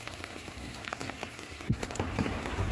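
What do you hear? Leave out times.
Steady rain falling on a tarp canopy overhead.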